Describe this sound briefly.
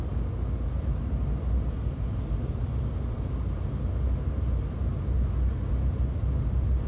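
Steady low rumble of a car on the move: engine and tyre noise at an even speed, with no change through the stretch.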